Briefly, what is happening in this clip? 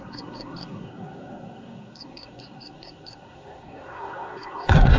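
Aerial fireworks shells exploding.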